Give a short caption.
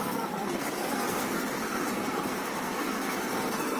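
Ferry engine running steadily with a constant hum.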